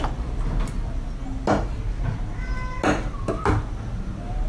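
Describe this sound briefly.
Knife chopping frog meat on a cutting board.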